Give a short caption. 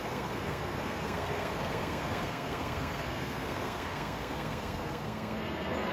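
Model trains running on a layout.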